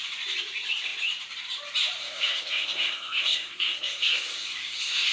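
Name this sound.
hair rustling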